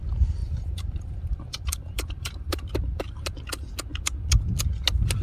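Close-up eating sounds of roast duck eaten by hand: wet lip-smacks and chewing clicks, several a second at an uneven pace, over a low rumble.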